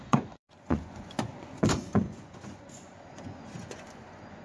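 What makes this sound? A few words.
wood knocking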